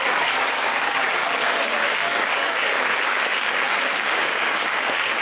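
Audience applauding steadily, with a few faint voices calling out over the clapping.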